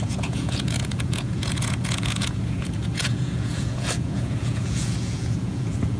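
Hands handling a paperback guidebook and a deck of cards: quick papery rustles and clicks as the pages are riffled, then two sharper ticks a little later, over a faint steady low hum.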